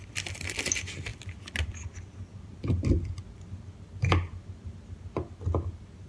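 Plastic bag crinkling, then several light wooden knocks as wooden pegs are set one by one into the holes of a wooden quoits board.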